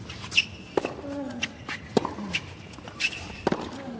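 Tennis rally on a hard court: several sharp racket-on-ball hits and ball bounces, with a couple of short falling grunts and the brief high squeak of tennis shoes on the court surface.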